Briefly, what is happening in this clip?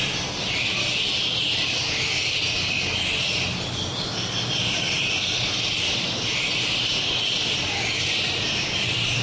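A dense, high-pitched chorus of swiftlet chirps and twitters, swelling and easing in waves.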